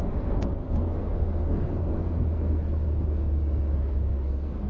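Steady rush of wind over a helmet-mounted camera, with an adventure motorcycle running underneath at road speed as a low, unbroken rumble.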